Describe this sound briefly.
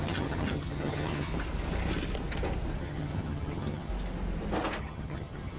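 Old Toyota pickup truck's engine running steadily at low crawling speed as the truck climbs over a boulder.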